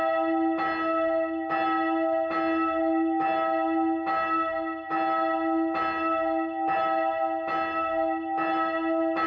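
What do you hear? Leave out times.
A bronze church bell swinging in its tower.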